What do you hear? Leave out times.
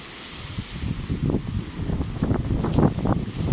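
Sea wind buffeting the microphone in uneven gusts, a low rumbling noise over the wash of small waves breaking on rocks.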